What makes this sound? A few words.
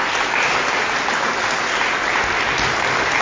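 audience applause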